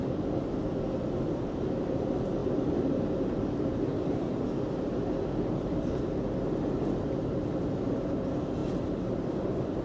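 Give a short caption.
An R142A subway car running on the track, heard from inside the car: a steady, loud rumble of wheels and running gear.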